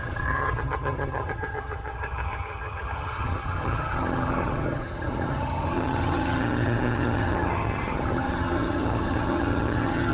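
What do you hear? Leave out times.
ATV engine heard from a camera mounted on its rack, revving up and easing off over and over as the quad rides.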